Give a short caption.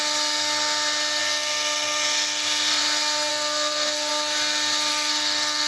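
CNC router spindle running at speed while its bit carves a relief pattern into a wooden panel: a steady whine over the noise of the cut.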